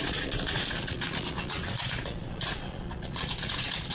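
Small plastic jewelry packets being handled, with quick, irregular light clicks and a little crinkling.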